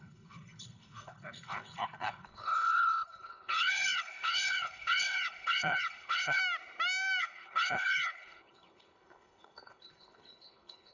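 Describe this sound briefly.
A flock of flamingos honking, many short calls over a low murmur.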